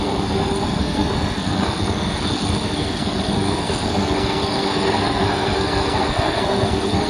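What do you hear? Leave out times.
Helicopter hovering close by, its rotor beating steadily over the engine noise, with a thin high whine running throughout.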